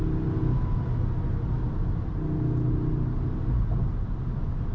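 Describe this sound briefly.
Cupra Formentor VZ5's turbocharged five-cylinder engine and tyre and road noise inside the cabin at motorway cruising speed, around 140 km/h. The engine drone strengthens and fades several times, weakest in the later part as the car slows a little.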